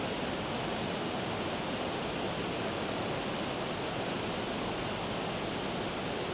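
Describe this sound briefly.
Fountain water jets falling and splashing into the basin, a steady, even, hissing rush with no breaks.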